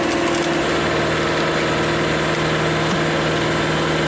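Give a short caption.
Bell Super Splitter's 80 horsepower Cat turbo diesel engine running steadily under load while logs are split, with wood cracking.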